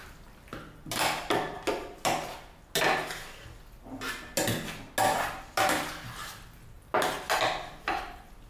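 A large spoon mixing pasta and vegetables with sauce in a metal oven dish: irregular knocks and scrapes of the spoon against the dish, about one or two a second.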